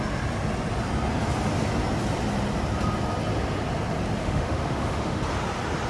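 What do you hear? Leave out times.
Airport departure-hall ambience: a steady, even rumble and hiss of the large indoor space.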